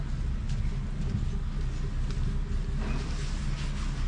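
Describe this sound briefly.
A motor vehicle's engine running close by, a steady low rumble with a few faint knocks.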